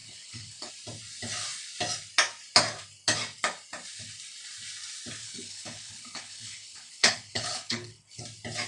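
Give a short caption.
Metal spoon stirring and scraping curry paste frying in a metal wok, with repeated sharp clinks against the pan over a steady sizzle.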